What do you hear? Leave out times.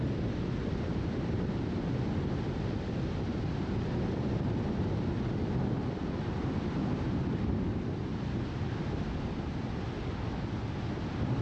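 Steady rush of wind and tyre noise from a car driving at road speed along a country road.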